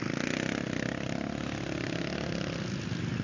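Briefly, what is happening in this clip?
Sport quad bike engines revving up and down over and over, the pitch rising and falling, as the quads spin donuts on soft ground.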